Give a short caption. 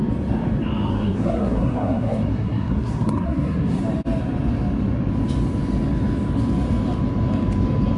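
An Oslo Metro train in motion, heard from inside the carriage: the steady rumble of wheels and running gear on the rails.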